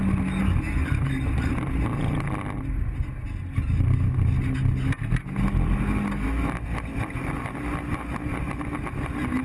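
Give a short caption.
Polaris RZR 1000 side-by-side's engine heard from onboard while driving sandy trails, running under changing throttle, its drone stepping up and down in pitch.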